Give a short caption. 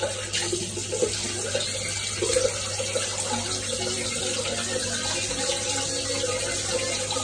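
A bathroom tap running steadily into a sink, with a few small knocks and splashes.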